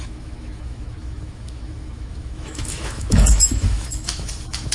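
A dog's collar tags jingling with a thump and rustling as it jumps down from the couch, followed by a quick run of clicks like paws and claws on a hardwood floor.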